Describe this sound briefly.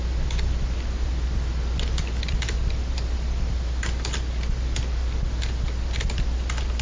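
Computer keyboard typing and mouse clicks in short scattered clusters, over a steady low hum.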